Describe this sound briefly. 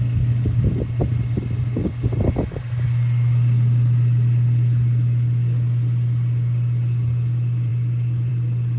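A steady low mechanical hum.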